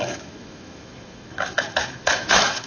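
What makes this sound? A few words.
hose handling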